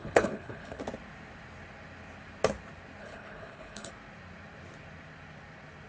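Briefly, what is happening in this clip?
Slow typing on a computer keyboard.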